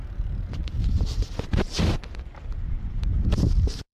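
Wind buffeting a phone's microphone with irregular rattles and bumps, the sound of riding a bicycle while filming.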